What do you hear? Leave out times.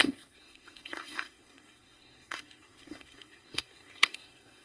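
Irregular sharp snaps and crackles as hands work a split kimeng (Ficus microcarpa) trunk and its dry, wiry roots, about a dozen in all.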